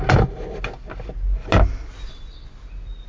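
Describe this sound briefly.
Knocks, clatters and rattles of camping gear and fittings being handled in a wooden truck-camper box, irregular and uneven in strength.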